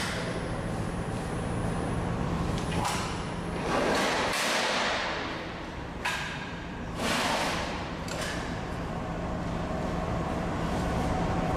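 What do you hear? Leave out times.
Cidan Futura Plus 30 sheet-metal folding machine running with a steady low hum as it forms a compressor housing. Repeated metallic thuds, pings and clanks of the steel sheet come over the hum, with several longer surges of noisy sound as the sheet is bent and handled.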